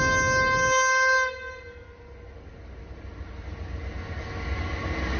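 Train horn sounding a chord over the heavy rumble of a passing train, cutting off about a second in. A quieter rumble follows, growing louder toward the end.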